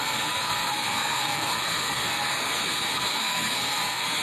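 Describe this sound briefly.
Band sawmill blade cutting lengthwise through a bengkirai hardwood beam: a steady high whine and hiss.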